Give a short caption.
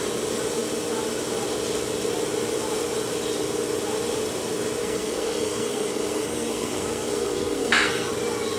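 Electric potter's wheel running at a steady speed, a continuous motor hum.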